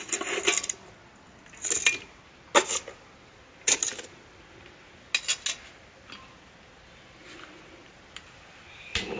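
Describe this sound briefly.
Handling sounds of lighting a clay shichirin: a few knocks.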